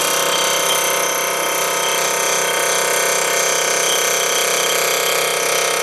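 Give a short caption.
Surfacing machine's spinning cutter head machining the cast-iron deck of a Ford Model A/B four-cylinder flathead block: a steady, loud mechanical whine made of several held tones.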